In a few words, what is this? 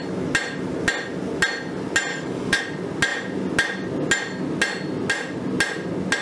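forging hammer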